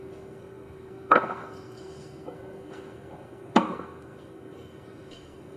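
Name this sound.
air fryer rack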